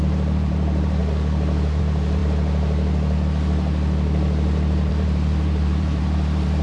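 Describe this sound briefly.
Boat engine running steadily under way, a loud constant low drone over the rush of the wake and passing water.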